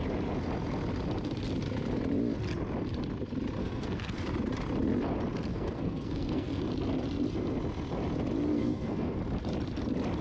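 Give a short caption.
Beta Xtrainer dirt bike's two-stroke engine running and revving up and down as the bike is ridden.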